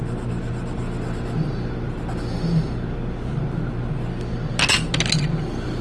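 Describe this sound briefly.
Colored pencil scratching softly as it shades a coloring-book page, over a steady low hum.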